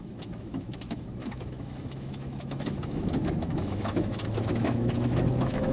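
Rain pelting the vehicle in many irregular sharp taps, over a steady low engine and road hum that sets in about half a second in and grows slightly louder toward the end.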